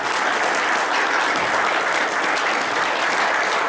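Audience applauding steadily, a room full of people clapping after an award is announced.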